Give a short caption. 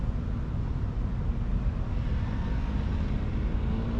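City road traffic: cars and scooters running past.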